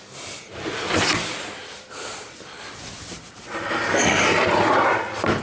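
Newspaper rustling and a wooden panel sliding across the workbench as boards are laid on one another, with one sharp knock near the end.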